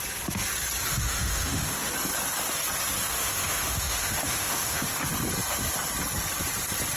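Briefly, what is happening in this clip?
Steady hiss of a water jet spraying and splashing over a plastic water-tank filter basket as it is washed out, with a motor-like hum underneath.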